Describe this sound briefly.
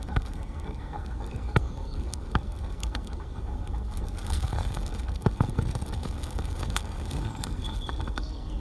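Footsteps and shuffling in dry fallen leaves.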